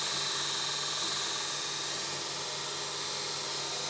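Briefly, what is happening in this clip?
A 2x42 belt grinder running and grinding metal on its abrasive belt: a steady motor hum under a high, even hiss of the belt against the workpiece.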